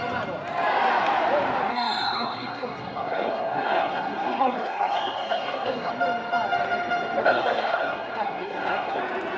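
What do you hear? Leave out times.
Handball match play: the ball bounced on the court floor, with many short squeaks gliding up and down in pitch, over players' and spectators' voices.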